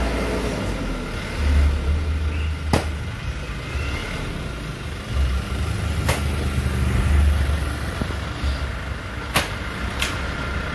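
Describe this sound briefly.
Crane truck's engine running steadily.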